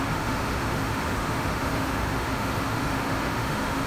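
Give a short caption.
Loud, steady engine-room noise from running diesel machinery, with a constant hum.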